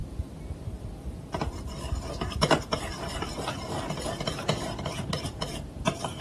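A metal spoon stirring thick glue slime base in a glass mixing bowl, with irregular scraping and small clinks against the glass, starting about one and a half seconds in.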